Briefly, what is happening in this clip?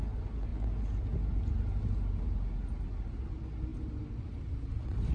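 Road noise heard from inside a moving vehicle: a steady low rumble of engine and tyres, with a few louder swells and brief knocks.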